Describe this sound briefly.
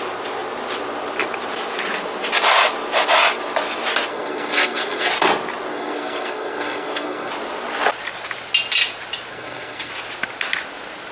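Scattered rubbing and scraping as a cassava roti is pressed by hand and moved about in a nonstick frying pan.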